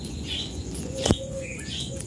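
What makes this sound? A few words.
bird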